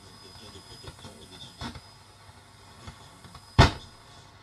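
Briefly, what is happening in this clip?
Experimental sound-art soundtrack.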